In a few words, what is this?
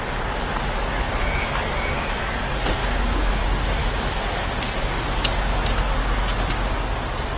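truck traffic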